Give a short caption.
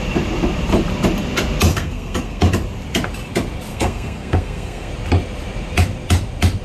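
Heavy Chinese cleaver chopping braised meat on a thick round wooden chopping block.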